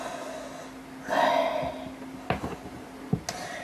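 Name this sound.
breathing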